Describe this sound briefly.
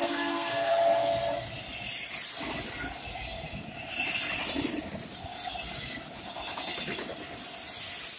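Freight train horn sounding as the Union Pacific diesel locomotive passes.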